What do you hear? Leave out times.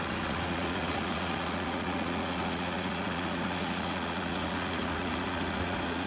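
Allis-Chalmers D21's six-cylinder diesel engine running under load as the tractor pulls the weight sled.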